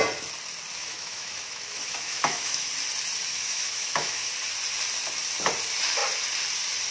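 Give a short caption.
Rice vermicelli noodles sizzling as they stir-fry in a pan, a steady hiss broken by several sharp knocks of a wooden spatula against the pan.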